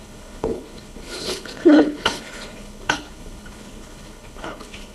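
Checker pieces being moved and set down on a checkerboard: a handful of separate light clicks and knocks, the loudest about one and a half seconds in.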